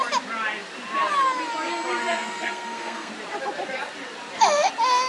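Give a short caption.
A toddler crying in wailing bursts.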